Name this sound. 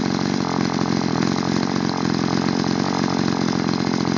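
chainsaw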